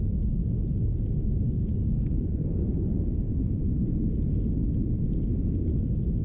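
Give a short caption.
Wind rushing over the action camera's microphone in paraglider flight: a loud, steady low rumble with faint small crackles.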